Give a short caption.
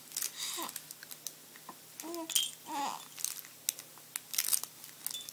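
Young baby cooing and babbling in short, gliding vocal sounds.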